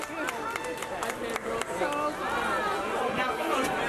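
Several people talking over one another: the chatter of a small crowd, with a few sharp clicks among the voices.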